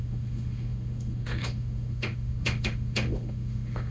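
A person drinking from an aluminium can: faint scattered clicks of swallowing and lip sounds over a steady low hum.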